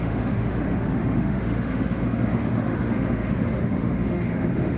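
Steady low engine drone with wind noise on the microphone, holding even throughout.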